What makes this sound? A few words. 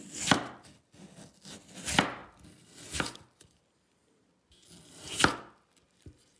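knife chopping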